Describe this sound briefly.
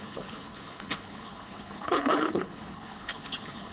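Steady rush of water swirling down a whirlpool drain.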